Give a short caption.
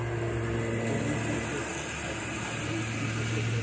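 Model train running on a layout.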